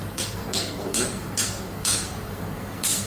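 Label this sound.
surgical mallet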